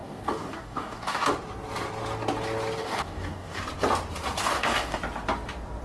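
Glass jars with metal lids clinking and knocking against each other and against a stainless steel pot as they are set into it. There are several separate knocks, one followed by a brief ring.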